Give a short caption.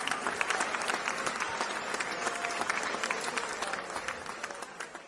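Crowd applause, a dense patter of many hands clapping.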